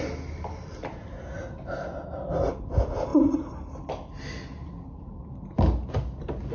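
Stifled, breathy laughter and gasps amid small handling and eating noises, with one sharp thump about five and a half seconds in.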